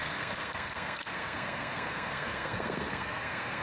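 Steady rushing outdoor background noise, with a few faint high ticks about a second in and a brief low sound near three seconds.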